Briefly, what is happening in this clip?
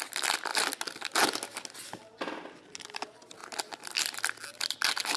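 Foil trading-card pack wrappers crinkling and tearing as packs are opened by hand, in irregular bursts of rustling.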